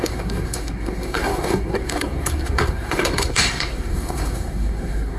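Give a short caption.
Small clicks and rustles of cotton-gloved hands unhooking the rubber battery hold-down strap and pulling a motorcycle battery out of its plastic battery box.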